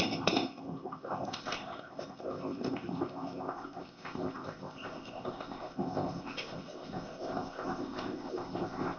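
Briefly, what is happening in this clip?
Steel kitchen utensils clinking: scattered knocks of a spoon and steel dishes.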